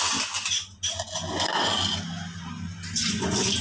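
Metal spoon scraping and clinking against a plate, with a steady low hum underneath.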